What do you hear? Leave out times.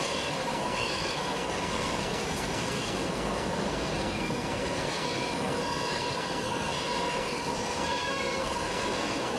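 Freight cars rolling past at steady speed: a continuous rumble and rattle of steel wheels on rail.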